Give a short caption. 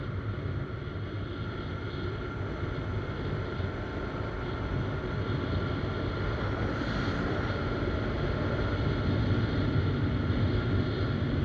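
Motorcycle riding along at steady road speed: the engine running under a heavy low rush of wind on the action camera's microphone.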